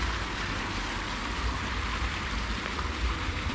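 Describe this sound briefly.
Steady splashing and rushing of water from small bubbling fountains in a pond, with a low, unsteady rumble underneath.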